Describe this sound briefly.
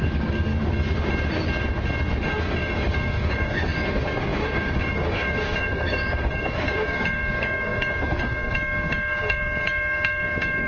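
Freight train's covered hopper cars rolling past a grade crossing.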